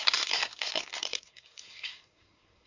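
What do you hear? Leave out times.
A car tyre rolling onto a plastic toy car and crushing it.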